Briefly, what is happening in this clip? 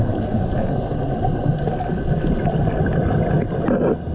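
Underwater ambient noise picked up by a dive camera: a steady hiss and hum with faint tones and a few clicks.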